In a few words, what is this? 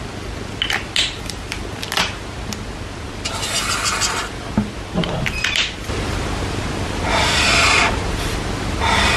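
marker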